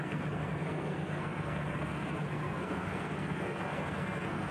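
Ship's engine-room machinery running: a loud, steady drone with a strong low hum.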